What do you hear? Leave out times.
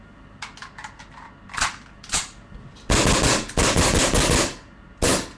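CZ75 gas blowback airsoft pistol firing.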